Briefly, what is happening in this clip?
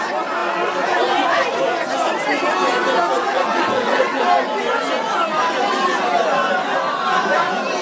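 Crowd of protesters chanting and shouting in unison, many voices at once, loud and unbroken.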